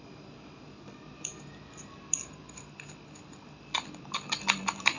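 A glass nail polish bottle being handled and its plastic cap twisted loose: a few scattered light clicks, then a quick run of about eight sharper clicks near the end.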